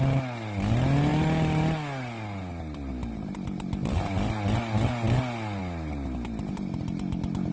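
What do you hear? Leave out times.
ICS 633GC gas concrete chainsaw's two-stroke engine running without cutting.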